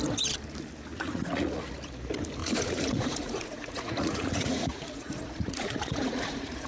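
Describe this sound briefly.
Kayak paddle strokes in calm water.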